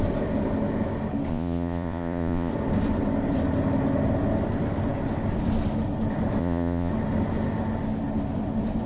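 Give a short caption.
Mercedes-Benz Citaro G articulated bus's Daimler OM 457 hLA diesel engine running as the bus drives, with some rattles and clicks.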